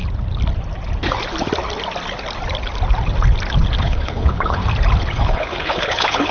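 Creek water running and trickling, turning brighter and closer about a second in as a hand lowers a caught rainbow trout into the current to release it, with small splashes at the surface.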